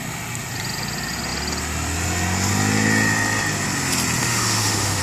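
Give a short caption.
Motorcycle engine running as the bike rides in toward the listener.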